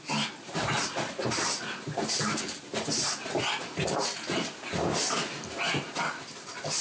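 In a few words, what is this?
dog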